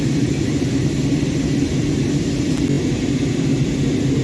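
Airliner landing: a loud, steady low rumble of engines and rushing air.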